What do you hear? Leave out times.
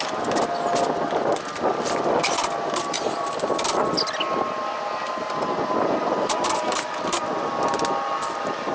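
Irregular sharp clicks, taps and knocks of hand tools on wooden screen-room framing, as 1x2 battens and torn screening are pried off. Faint thin tones slide slowly lower in the background.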